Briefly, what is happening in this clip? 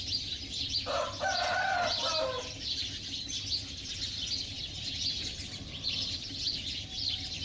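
A dense chorus of small birds chirping throughout.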